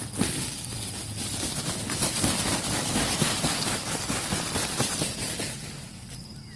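Rustling and crackling of dry rice straw and stubble underfoot and under hand, mixed with a plastic bag crinkling, made of many small crackles that ease off near the end.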